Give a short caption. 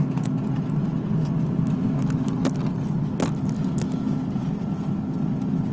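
Cabin noise inside an Airbus A330 taxiing on the ground: a steady low drone from the jet engines near idle and the airflow, with no build-up of thrust. A few clicks stand out against it.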